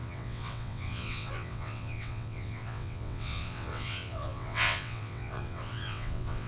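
Green parakeets giving short, faint chirps and squawks now and then, with one louder squawk about halfway through, over a steady low hum.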